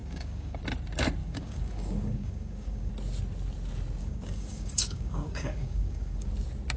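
Steady low rumble inside a car cabin, with a few sharp clicks and knocks.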